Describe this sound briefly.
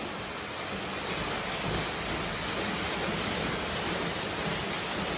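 Side paddle wheels of the 1901 Lake Lucerne paddle steamer Uri churning the water as the boat pulls away from the pier.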